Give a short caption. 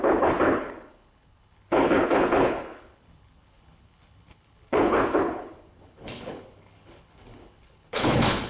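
A wooden door banged hard again and again.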